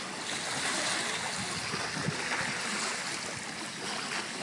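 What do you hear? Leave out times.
Small waves lapping quietly on a sandy beach, with a dog's legs splashing as it wades through the shallows; the water noise swells up a few times.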